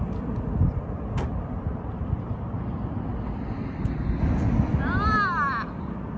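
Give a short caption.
Steady low rumble of road traffic passing on the adjacent road, with wind noise on the microphone.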